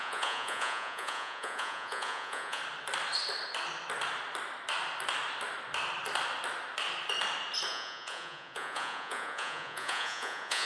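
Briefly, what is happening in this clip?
Table tennis ball being struck back and forth by bats and bouncing on the table in a steady rally, a quick, even run of sharp clicks.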